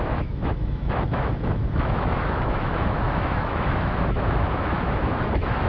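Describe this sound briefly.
Steady rush of wind on the microphone of a moving motorcycle, with the bike's road noise underneath.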